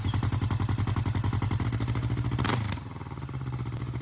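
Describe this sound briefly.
Kawasaki Vulcan S 649cc parallel-twin engine running steadily on a lift through an aftermarket slip-on muffler, with its firing pulses even.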